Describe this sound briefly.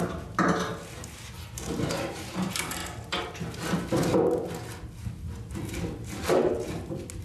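Split firewood logs being loaded into a wood-burning stove's firebox, knocking and scraping against the stove and the embers.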